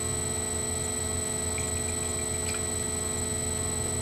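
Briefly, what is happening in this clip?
Steady electrical hum with a thin high whine, and a few faint small clicks.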